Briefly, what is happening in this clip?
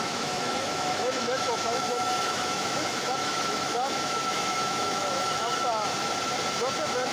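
Tea-leaf crushing machinery running steadily, a loud continuous mechanical noise with a high, even whine riding over it.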